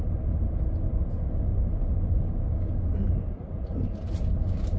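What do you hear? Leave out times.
Steady low rumble of the ship's engine running.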